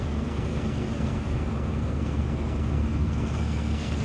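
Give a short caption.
1988 Mitsubishi Fuso truck's diesel engine running steadily at cruising speed, heard from inside the cab with road and tyre noise.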